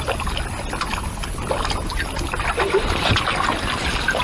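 Water sloshing and splashing in a boat's livewell as a hand reaches in and lifts out a bass, with scattered small splashes and drips over a low steady rumble.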